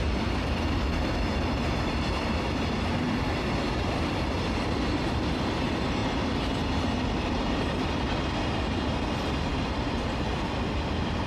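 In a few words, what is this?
freight train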